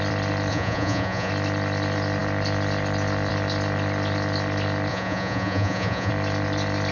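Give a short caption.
Aquarium pump or filter running: a steady hum of several constant tones under the sound of moving water.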